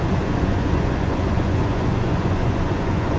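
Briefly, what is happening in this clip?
Steady low background rumble and hiss with a faint constant hum, unchanging throughout and with no distinct events.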